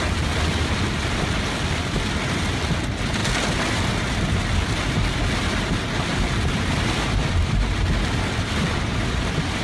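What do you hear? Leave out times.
Heavy rain on a moving car, heard from inside the cabin: a steady rushing hiss of rain and wet road over a low driving rumble.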